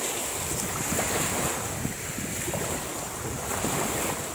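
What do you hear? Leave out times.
Wind buffeting the microphone over waves washing on a beach.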